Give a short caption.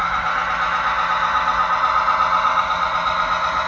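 Model train locomotive running along the layout.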